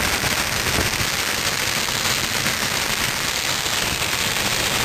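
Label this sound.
rain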